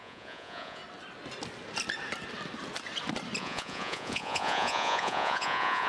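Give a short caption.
Badminton rally: sharp clicks of rackets striking the shuttlecock in quick, irregular succession.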